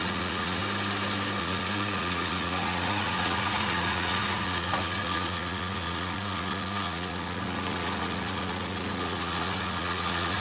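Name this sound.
juicer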